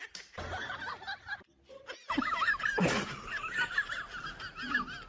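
Snickering laughter with a quick, wavering pitch, starting about two seconds in and running on; short scattered sounds come before it.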